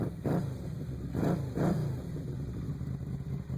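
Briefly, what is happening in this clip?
Yamaha V-Max's V4 engine idling steadily through big stainless aftermarket mufflers.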